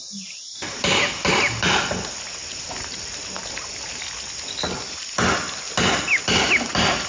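A series of sharp knocks, three close together and then a run of five or six more, over a steady high chirring of insects.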